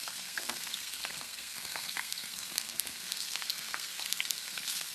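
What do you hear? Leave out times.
Shrimp toast deep-frying in hot oil.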